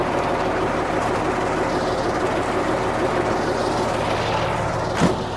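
Truck engine running steadily, a constant hum with a short extra sound about five seconds in.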